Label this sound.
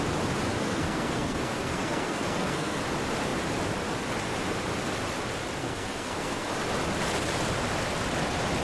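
noise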